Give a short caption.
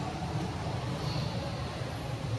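Steady low rumble with a hiss over it, with no distinct events.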